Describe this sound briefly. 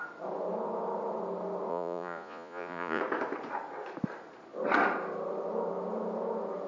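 Saint Bernard inviting play: two sharp barks.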